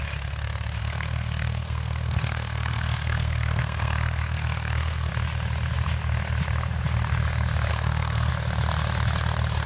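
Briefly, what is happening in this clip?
Mahindra 295 DI Turbo tractor's turbocharged diesel engine running under load while pulling a 6-foot rotavator, a steady low drone. It grows louder as the tractor comes closer.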